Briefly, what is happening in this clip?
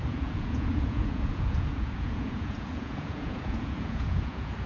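Steady outdoor background rumble.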